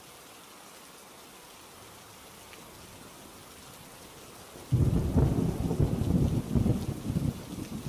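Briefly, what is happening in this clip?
Heavy rain falling on a corrugated tin roof in a steady hiss.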